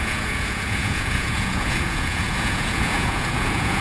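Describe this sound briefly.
Motorboat engine running steadily and slowly picking up speed, with water rushing along the hull.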